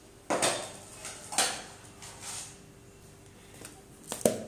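Clear plastic gift box being picked up and handled: a few short knocks and rustles, with a sharp click near the end.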